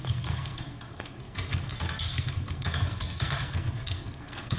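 Typing on a computer keyboard: an irregular run of key clicks over a low steady hum.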